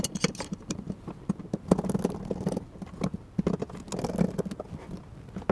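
A screwdriver tightening a screw into a long metal camera baseplate while the rig parts are handled, giving an irregular run of small clicks, ticks and scrapes.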